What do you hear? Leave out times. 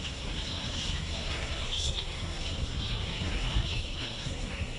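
A large flock of birds calling all at once, a continuous busy chatter of many short overlapping calls, over a steady low background rumble.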